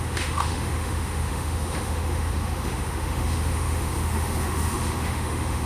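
Ferry's engine idling with a steady low hum.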